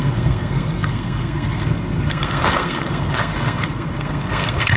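Small step-through motorcycle's engine idling with a steady pulse, then revving up sharply about four and a half seconds in as it pulls away with a pillion passenger.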